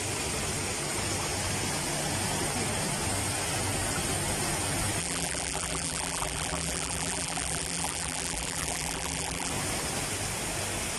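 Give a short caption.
Water running steadily through the channel of a garden miniature landscape, an even rushing sound with a faint low hum underneath.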